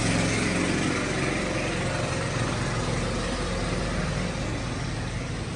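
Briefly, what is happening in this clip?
An engine idling steadily.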